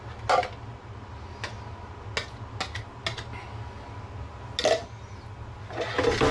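A wire whisk clicking and knocking against the side of a plastic measuring jug as a cream and egg mix is poured from it: a run of light separate clicks, a louder knock about four and a half seconds in, and a short clatter near the end.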